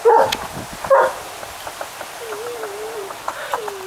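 A dog barks twice, sharply, about a second apart near the start. Behind the barks, a bird gives a low, wavering cooing call that comes and goes.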